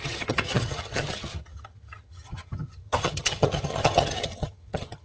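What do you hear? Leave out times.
Unboxing handling: cardboard box flaps and packaging rustling and scraping, with light clicks and knocks as a battery charger, its power cord and wired leads are lifted out.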